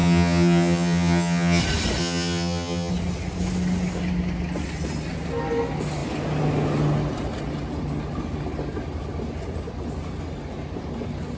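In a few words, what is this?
diesel locomotive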